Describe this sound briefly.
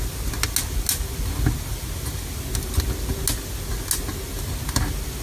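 Burning fir twigs crackling in a fireplace fire: a dozen or so sharp, irregular pops and snaps over a faint low rumble.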